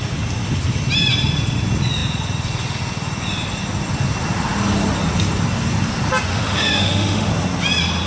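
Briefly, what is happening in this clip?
Steady low rumble of a motor vehicle's engine running nearby. Over it come short high chirping calls, a few at a time.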